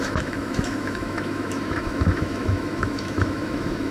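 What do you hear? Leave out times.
Handling noise from a handheld camera being moved about a small kitchen: scattered clicks and knocks over a steady low hum.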